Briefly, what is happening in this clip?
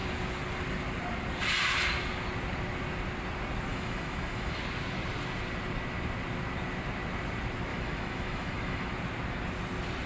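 Inclined belt conveyor running steadily with a constant hum.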